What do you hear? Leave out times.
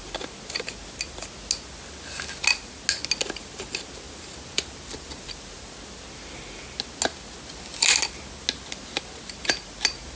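Scattered sharp clicks and light metal-on-plastic knocks of an adjustable wrench being fitted to and turned on a small nut of a plastic faucet nozzle assembly.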